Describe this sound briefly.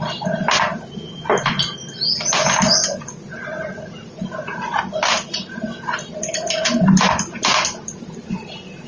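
A knife scoring a tin of crumbly, porous Mysore pak into pieces.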